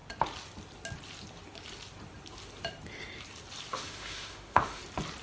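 Wooden chopsticks mixing chapagetti (Korean black bean sauce noodles) in a glass bowl: soft wet stirring with scattered clicks and taps, the sharpest a little before four and a half seconds in.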